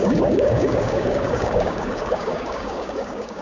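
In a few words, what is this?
water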